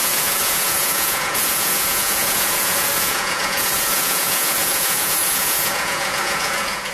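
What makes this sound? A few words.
paint sprayer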